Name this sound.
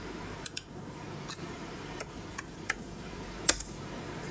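computer mouse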